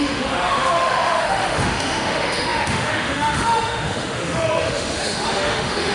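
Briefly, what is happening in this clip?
Basketball bouncing on a hardwood gym floor as the shooter dribbles at the free-throw line, with voices echoing around a large gym.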